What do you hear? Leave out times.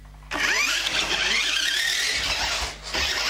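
Toy electric RC car's motor and gearbox whining in bursts of throttle, the pitch rising and falling.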